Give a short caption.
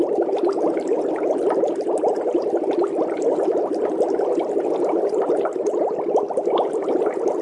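Aquarium air bubbles bubbling steadily in the tank water, a continuous dense stream of small pops and gurgles.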